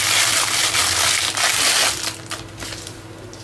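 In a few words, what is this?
plastic bag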